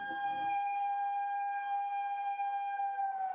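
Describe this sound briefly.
An electric train's horn sounds one long continuous blast, growing louder as the train approaches.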